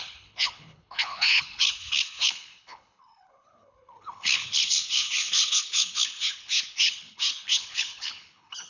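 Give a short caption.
A small animal's high-pitched chattering cries.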